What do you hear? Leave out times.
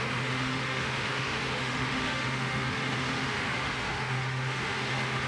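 Model train running on a layout track: a steady electric motor hum with a low tone that fades in and out.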